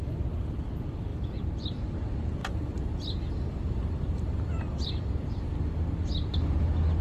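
Outdoor ambience: a steady low rumble, with faint short high-pitched chirps every second or two and a sharp click about two and a half seconds in.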